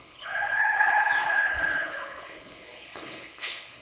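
A rooster crowing once, a single long call of about two seconds, followed near the end by two brief noisy scuffs.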